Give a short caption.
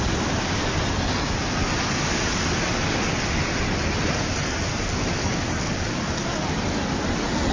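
Tsunami wave surging ashore, a steady heavy noise of rushing, churning water on a phone microphone.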